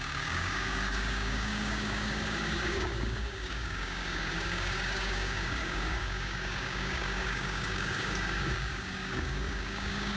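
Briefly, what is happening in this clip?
New Holland B95 backhoe loader's diesel engine running under load as the front loader bucket pushes and levels dirt. The engine drones steadily, with its pitch rising and falling a few times as the throttle and load change.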